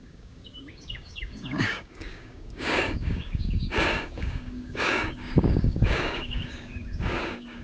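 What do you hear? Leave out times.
Small birds chirping around the river.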